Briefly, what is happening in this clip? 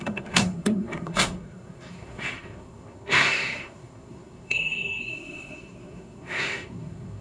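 Small magnetic balls clicking and snapping against each other as hexagonal plates are built and pressed onto a stack.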